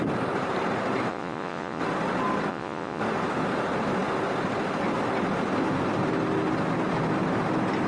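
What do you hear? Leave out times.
Badger 1085D rubber-tire excavator's diesel engine running steadily under load as the bucket digs soil.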